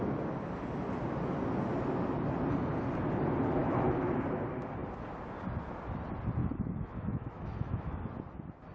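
Wind blowing on the camera microphone: a steady rushing noise that turns into uneven, gusty buffeting about five and a half seconds in.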